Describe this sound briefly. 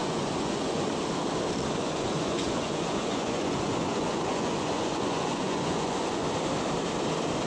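Steady rushing of shallow stream water flowing around the wading angler.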